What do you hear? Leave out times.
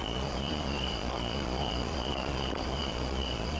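Night insects chorusing, mainly crickets.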